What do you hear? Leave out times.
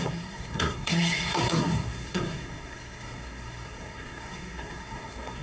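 Anchovy and kelp broth boiling in a stainless steel pot, a steady bubbling hiss.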